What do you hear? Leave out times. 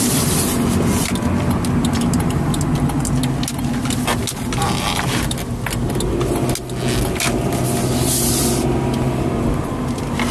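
Cabin sound of a 1998 Honda Accord automatic being driven.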